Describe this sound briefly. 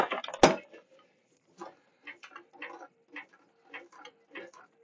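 3-ton aluminum/steel floor jack being pumped to lift the axle.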